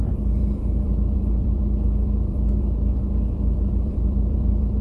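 Steady low rumble inside a car cabin, with a constant low hum.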